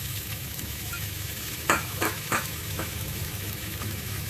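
Shallow-fried potato wedges sizzling steadily in oil and spice paste in a nonstick pan. A few light knocks against the pan come about two seconds in, and a couple more near the end.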